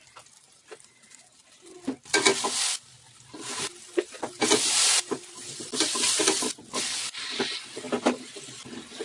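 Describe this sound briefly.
Food frying in a nonstick pan while a spatula stirs and scrapes it in repeated bursts, with sizzling underneath.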